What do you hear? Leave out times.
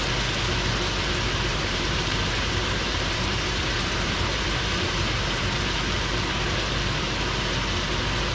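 Kitchen range hood vent fan running steadily, a constant whoosh with a low hum underneath. Swiss chard stems bubble in a skillet on the stove below.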